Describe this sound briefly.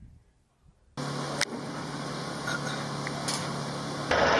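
Helicopter in flight.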